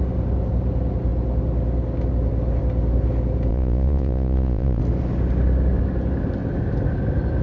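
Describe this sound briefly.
Scania lorry's diesel engine running on the road, heard from inside the cab as a steady low drone.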